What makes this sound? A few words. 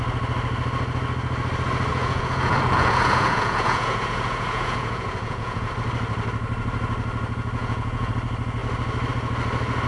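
mechanical hum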